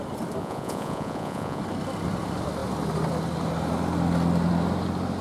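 Road traffic: cars going by. One vehicle's engine hum swells from about halfway, is loudest near the end, then drops off.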